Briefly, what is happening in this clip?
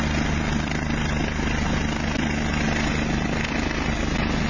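Eurocopter EC145 helicopter's rotor and turbine engines running steadily as it flies in to a close hover.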